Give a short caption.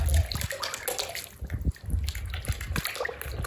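Goldfish splashing at the pool surface as they snatch floating pieces of bread: a run of irregular small splashes and drips, with a low rumble coming and going underneath.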